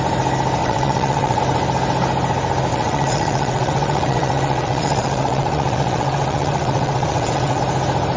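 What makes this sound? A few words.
hydraulic baler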